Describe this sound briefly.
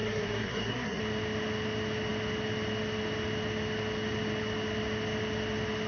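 A steady hum with a few held tones over an even hiss, unchanging throughout, like a fan or appliance running.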